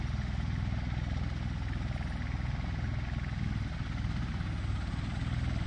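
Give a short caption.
MV-22 Osprey tiltrotor running on the ground with its rotors turning in helicopter mode: a steady low hum under a continuous rushing roar of rotor and engine noise.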